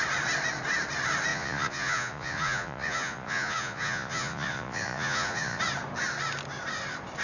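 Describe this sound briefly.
A flock of crows cawing nonstop, many calls overlapping in a loud, agitated chorus. It is the alarm cawing crows raise at a predator, here a big hawk hidden in the tree they are calling from.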